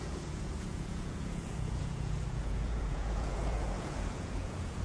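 Passing road traffic on a wet street: a steady hiss of tyres on wet asphalt over a low engine rumble, swelling a little partway through as a car goes by.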